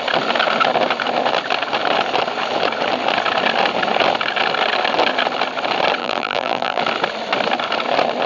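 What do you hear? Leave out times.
Plarail toy train's small battery motor and plastic gearbox running, with its wheels rattling and clicking over the joints of the plastic track, heard from on board the train.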